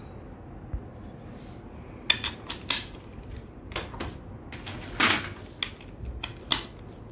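Small sharp plastic clicks and taps as Infinity Nado spinning tops and their launchers are handled and readied for a battle, scattered irregularly with one slightly longer scrape about five seconds in.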